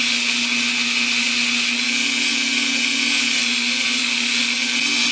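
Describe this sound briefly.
Handheld rotary tool running steadily at a constant high speed with a polishing wheel, buffing a small die-cast metal toy engine part.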